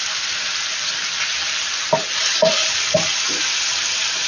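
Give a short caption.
Ground beef and sausage sizzling steadily in an electric skillet, nearly done browning.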